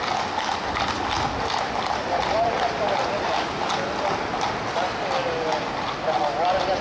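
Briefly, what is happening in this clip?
Horses' hooves clip-clopping on the road as horse-drawn carriages and a mounted police horse pass, over crowd chatter.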